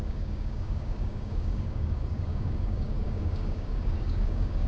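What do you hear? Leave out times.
Steady low rumble of a car driving slowly in town traffic: engine and tyre noise.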